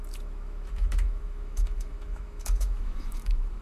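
Computer keyboard typing: a handful of separate keystrokes spread out over a few seconds, each a light click with a soft low thump.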